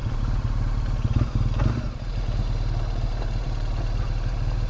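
BMW R1200GS's boxer-twin engine running steadily, a low rumble, with a little clatter about one and a half seconds in.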